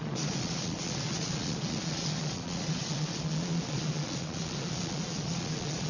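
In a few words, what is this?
spray gun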